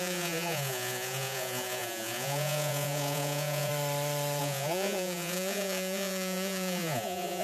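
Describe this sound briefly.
Stihl MS 661 chainsaw cutting through a large oak trunk, running at high speed. Its pitch sags again and again as the chain is pressed into the cut.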